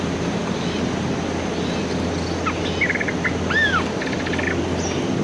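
Bulbul calling: a short burst of quick chattering notes and an arched, rising-then-falling whistle about halfway through, over steady wind and outdoor ambience. The ambience briefly drops out near the end.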